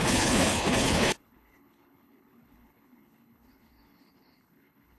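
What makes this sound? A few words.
train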